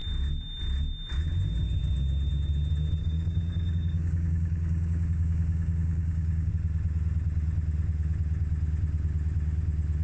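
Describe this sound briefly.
Old diesel V8 truck engine running.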